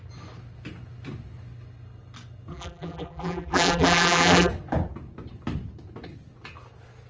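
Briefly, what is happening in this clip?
Hand work among basement floor joists: scattered clicks, knocks and rustling scrapes.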